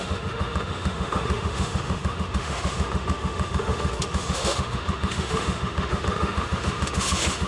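An engine running steadily with a fast, even low chugging. Two brief clatters cut through it, one about four and a half seconds in and a louder one near the end.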